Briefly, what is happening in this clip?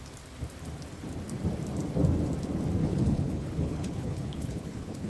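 Rain and rolling thunder fading in from silence.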